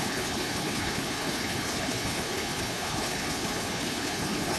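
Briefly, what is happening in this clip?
Small waterfall pouring over rocks into a pool.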